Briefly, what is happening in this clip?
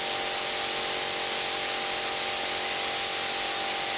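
Air-atomising spray gun of an EZ-sa 1301 lime putty mortar sprayer spraying mortar onto a wall.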